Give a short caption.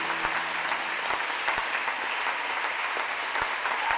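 Large audience applauding, a dense patter of many hands clapping.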